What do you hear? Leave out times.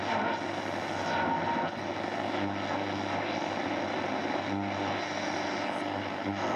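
Static and hiss from a 1935 RCA Victor T6-1 tombstone radio's speaker as its tuning dial is swept across the AM broadcast band between stations, over a steady low hum.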